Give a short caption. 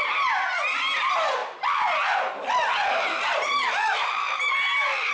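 A group of chimpanzees screaming all at once in a fight: many high-pitched cries overlap almost without a break, with a couple of brief lulls. This is agitated fighting screams, with everybody fighting everybody.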